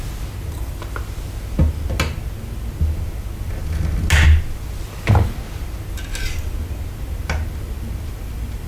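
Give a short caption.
Flush cutters snipping capacitor leads on the back of a motherboard.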